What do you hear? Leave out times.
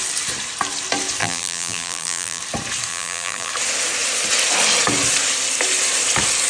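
Sliced onions sizzling in hot oil, stirred with a wooden spoon that knocks against the metal pot from time to time.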